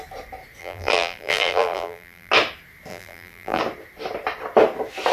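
Zig & Go chain-reaction toy pieces being handled and set down on a wooden floor: irregular light knocks, scrapes and rustles, a few sharper clacks among them.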